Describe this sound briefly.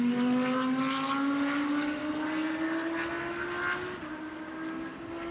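GT3 race car engines at speed on a circuit, the engine pitch climbing and falling several times as the cars accelerate, shift gear and pass.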